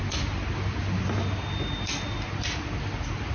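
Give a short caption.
About seven short, sharp clicks at irregular intervals over a faint low hum, like light handling noise.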